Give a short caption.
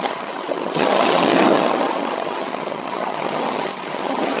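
Sea waves washing in and out.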